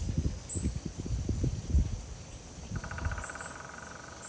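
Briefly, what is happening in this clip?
Outdoor woodland ambience: a few short, high bird chirps over a steady high insect hum.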